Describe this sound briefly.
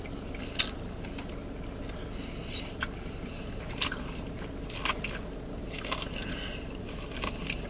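Chewing and crunching of salad leaves, with scattered light clicks as plastic forks hit plastic salad bowls.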